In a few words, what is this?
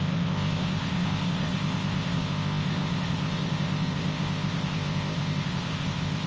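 appliance hum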